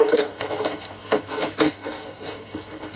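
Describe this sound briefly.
Handling noises on a Mastrand toy traction engine: a few sharp knocks and clicks of its small metal parts.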